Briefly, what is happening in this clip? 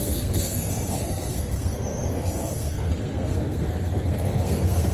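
Loaded coal hopper cars of a freight train rolling past close by: a loud, steady rumble of steel wheels on rail, with brief high-pitched wheel squeals now and then.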